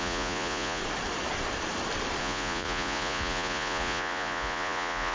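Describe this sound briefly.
Steady rain falling, an even hiss.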